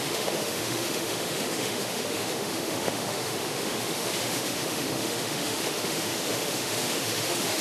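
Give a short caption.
Steady water ambience: an even rushing hiss with a few faint ticks scattered through it.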